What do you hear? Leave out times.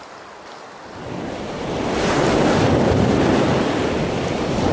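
Ocean waves washing.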